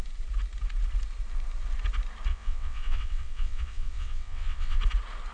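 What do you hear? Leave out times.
Wind buffeting the camera microphone as a mountain bike rides fast downhill over rough grass, a heavy low rumble.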